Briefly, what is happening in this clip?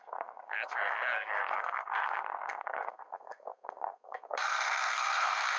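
Water rushing and churning past a small pontoon boat under way, with its wake splashing at the stern.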